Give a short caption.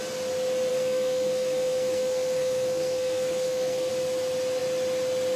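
Shop vacuum switched on.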